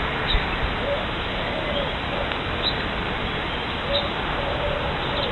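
Steady hiss from a wildlife camera's microphone, with faint bird calls in the background: short high chirps and soft low calls. Two low bumps just under a second in.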